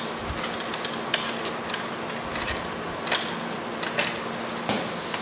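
Irregular light clicks and taps, about half a dozen, from hands moving liquid-cooling radiator hoses and cables inside a computer case, over a faint steady hum.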